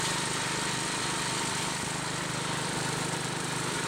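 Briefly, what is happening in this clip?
Gravely Commercial 12 walk-behind tractor running steadily under load, its 30-inch brush hog cutting into a dense pricker bush without the engine bogging down.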